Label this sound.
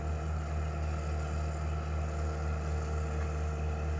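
excavator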